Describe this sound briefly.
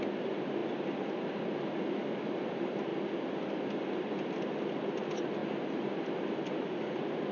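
Steady cabin noise of a jet airliner in flight, heard from a window seat over the wing: the engines and rushing air make a deep, even rush that does not change.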